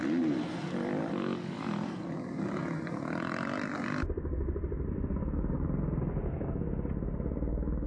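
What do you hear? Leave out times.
Motocross bike engines revving up and down as the bikes ride the dirt track, heard in several short clips cut together.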